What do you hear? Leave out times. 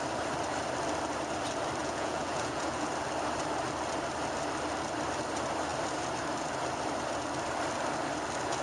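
Steady roar of a Boeing 737-800 in cruise heard inside the cabin, engines and airflow.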